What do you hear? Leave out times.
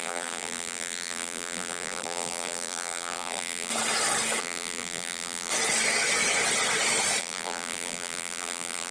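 Waterjet cutting machine running: the high-pressure jet makes a loud, steady hiss as it cuts through the panel, with a steady low hum underneath.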